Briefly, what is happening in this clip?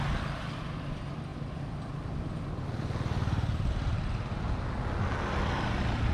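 Wind buffeting the camera's microphone in gusts, with the engines of motor vehicles passing on the road.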